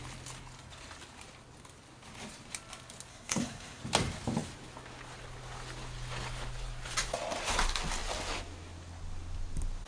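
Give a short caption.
Rustling and handling noises of leafy greenhouse plants as bitter gourds are picked.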